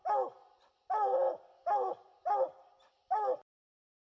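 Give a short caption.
Bluetick coonhound barking treed.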